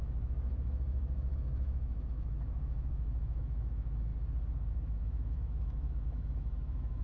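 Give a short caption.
Steady low rumble of a heavy truck's engine and tyres, heard from inside the cab while driving.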